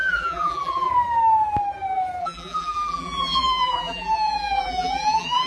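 Ambulance siren wailing, its pitch falling slowly over a couple of seconds and rising again near the end, with a sudden jump up in pitch about halfway through.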